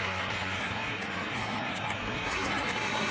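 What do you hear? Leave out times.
Common rail injector test bench running: its electric drive motor turning a CP1 high-pressure pump, a steady mechanical hum and rumble.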